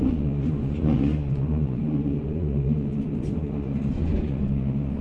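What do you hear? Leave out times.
Tram running along its line, heard from inside the passenger car: a steady low hum and rumble of motors and wheels on the rails.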